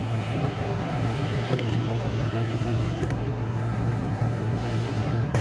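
CMC die cut feeder running with a steady mechanical hum and several held tones, with a couple of faint clicks. Near the end comes a short burst of air hiss from its pneumatic pick head.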